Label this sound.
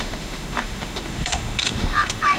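child voice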